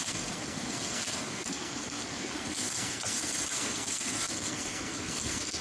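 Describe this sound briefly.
Footsteps and rustling in dry leaf litter and brush, in irregular crisp bursts as someone climbs down a slope, with one sharp click late on.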